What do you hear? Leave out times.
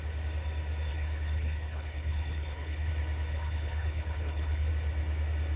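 EMD G26C diesel-electric locomotive working under load as it hauls a loaded freight train, its two-stroke diesel giving a deep, steady drone that grows gradually louder as the train approaches.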